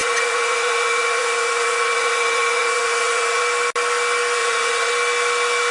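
AC TIG welding arc on aluminum: a steady buzzing hiss with a high hum. It breaks off for an instant about four seconds in.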